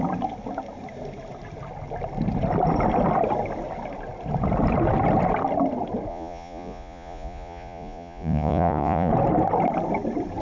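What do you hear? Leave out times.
Scuba diver breathing through a regulator underwater.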